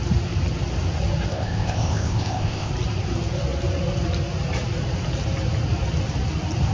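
Steady noise of water, even and unbroken, with faint thin tones now and then.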